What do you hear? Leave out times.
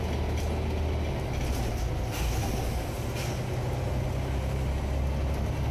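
The 2007 Scania OmniCity (CN230UB) bus in motion, heard from inside the cabin: a steady low diesel rumble from the engine and drivetrain.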